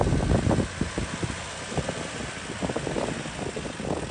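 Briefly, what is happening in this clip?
A Nissan Terrano 4x4 driving slowly past on a gravel track.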